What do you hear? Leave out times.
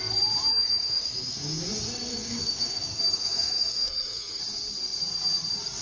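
Children's rotating fairground ride running.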